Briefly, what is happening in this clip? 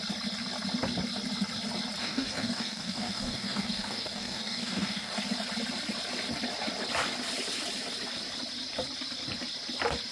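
Night insects chirring steadily in a continuous high band, with water running and splashing into a plastic basin.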